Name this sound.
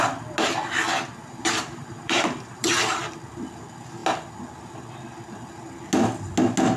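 spoon in pot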